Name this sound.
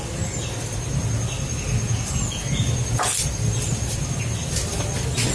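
ball bearing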